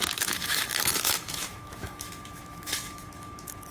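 Foil wrapper of a 1998 Bowman Chrome trading-card pack crinkling as it is pulled open and handled. The crinkling is densest over the first second and a half, with a sharp snap about a second in, then falls off to a few faint rustles.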